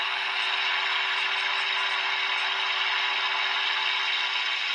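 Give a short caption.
Roberts Rambler transistor radio's loudspeaker giving a steady hiss with a faint steady tone running through it: the signal generator's turned-down test signal being received during medium-wave alignment, as the set is peaked for maximum output.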